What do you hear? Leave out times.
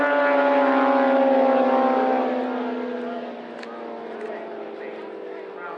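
A pair of nitrous-injected Pro Nitrous drag-racing motorcycles. Their engines are held at high revs through a tire-smoking burnout.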